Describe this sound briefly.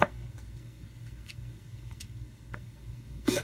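Wooden puzzle box being worked by hand as its panels are slid one after another to open it.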